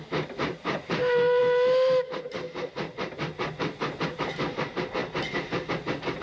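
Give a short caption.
Narrow-gauge steam locomotive working hard.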